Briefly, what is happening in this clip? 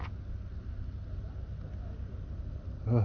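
Outdoor ambience.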